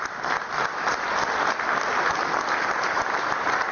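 Audience applauding, many hands clapping. It grows louder over the first second, then holds steady.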